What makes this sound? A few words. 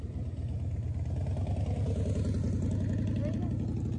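car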